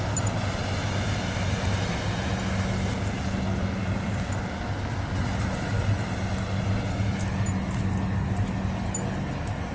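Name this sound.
engine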